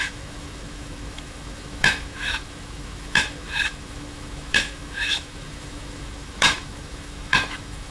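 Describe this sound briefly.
A kitchen knife chopping beetroot on a cutting board.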